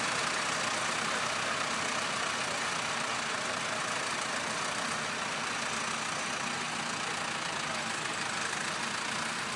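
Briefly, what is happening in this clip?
Farm tractor's engine running steadily as the tractor drives away, slowly fading.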